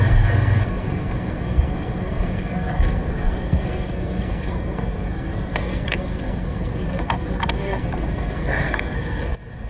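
A low steady hum cuts off about a second in. After it come a few light scattered clicks from a deck fill cap being unscrewed with a deck key, over a steady low rumble.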